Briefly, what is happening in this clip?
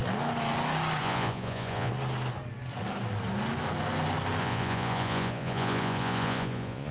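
Bigfoot monster truck engine revving hard and falling off again and again, its pitch rising and dropping with each push of the throttle as the truck charges over a car-crush jump.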